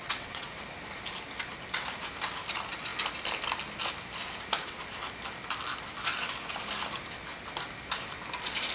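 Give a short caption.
Folded paper rustling and crinkling in irregular crackles as modular origami units are pressed and tucked together into a kusudama ball.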